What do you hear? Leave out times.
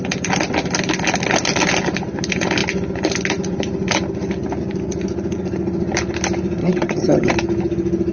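Crinkly plastic snack bag of Oishi prawn crackers being pulled and twisted as it is worked open, with many short crackles. Underneath, a motor engine runs with a steady hum.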